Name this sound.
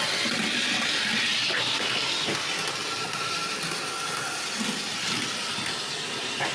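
model train motor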